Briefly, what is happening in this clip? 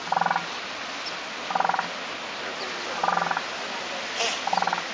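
Elephant seal calling.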